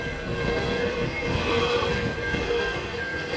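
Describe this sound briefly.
Double-stack intermodal freight cars rolling past at speed over a grade crossing, wheels clattering, with steady ringing tones underneath.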